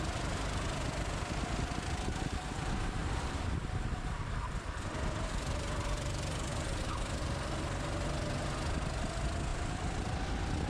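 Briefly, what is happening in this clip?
Go-kart engine running on track, heard close from an onboard camera, its pitch repeatedly rising and falling as the throttle comes on and off, over a loud steady rush of noise.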